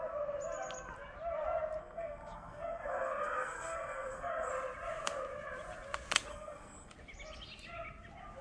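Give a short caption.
A pack of beagles baying with many overlapping voices, the chorus of hounds running a rabbit's scent trail.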